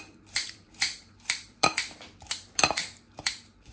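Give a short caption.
Kitchen knife chopping fresh parsley on a cutting board.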